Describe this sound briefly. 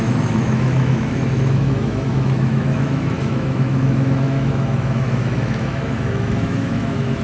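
A motor running steadily with a low hum whose pitch rises and falls at times.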